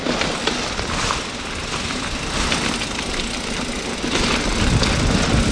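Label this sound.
mountain bike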